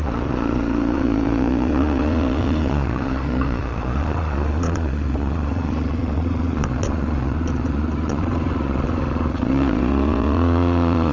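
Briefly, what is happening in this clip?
Motorcycle engine running steadily under way, with the crunch and clatter of tyres on a gravel road.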